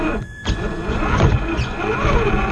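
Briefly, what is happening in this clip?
RC rock crawler's electric motor and geared drivetrain whining through an onboard camera microphone, with the whine starting and stopping as it drives and clicks and knocks as it climbs the course.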